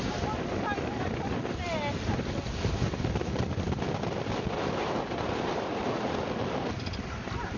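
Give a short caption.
Strong wind buffeting the microphone on a sailing yacht's deck, a heavy rumble over the rush of choppy water.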